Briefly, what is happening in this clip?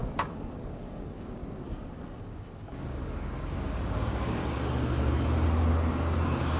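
Street traffic.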